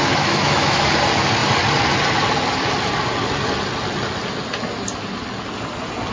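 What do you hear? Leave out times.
00-gauge model trains running on the layout: a steady whirring rumble of small electric motors and wheels on the rails.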